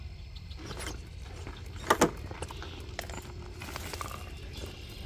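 Traxxas TRX4 RC rock crawler with a Hobbywing AXE brushless system creeping over rocks: a faint steady motor and gear whir with small clicks and scrapes of the truck on stone. Two sharp knocks close together about two seconds in are the loudest sounds.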